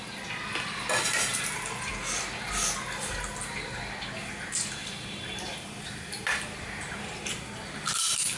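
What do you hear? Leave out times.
Fingers working food and curry around a stainless steel plate: scattered light clicks and scrapes against the metal.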